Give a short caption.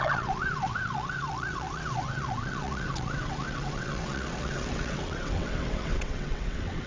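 Wind rushing over the microphone and a motorcycle engine running at road speed.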